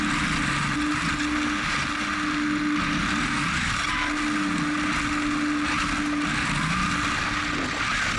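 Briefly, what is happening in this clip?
Onboard sound of an HSP XSTR Pro electric RC car driving on a 3-cell LiPo: the motor whines, rising and falling in pitch as the car speeds up and slows, over the noise of the tyres on concrete, leaves and grass.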